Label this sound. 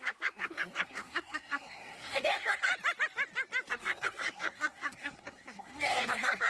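laughter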